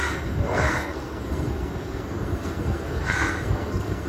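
Three short, harsh bird calls: two in quick succession near the start and a third near the end, over a low steady background hum.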